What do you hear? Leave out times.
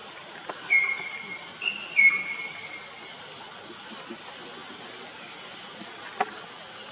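Steady high-pitched insect drone.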